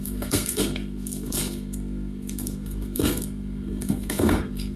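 Packing tape on a cardboard box being slit with a small hand tool: irregular clicks and scratches, the sharpest about three and four and a half seconds in.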